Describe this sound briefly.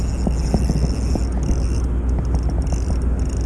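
Steady low rumble of motorway traffic on the bridge overhead. A spinning reel is wound in over it.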